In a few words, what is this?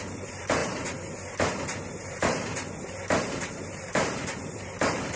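pile driver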